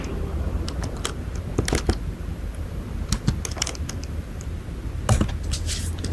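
Typing on a computer keyboard: irregular key clicks in short runs, with one louder key press about five seconds in, the Enter key sending the command.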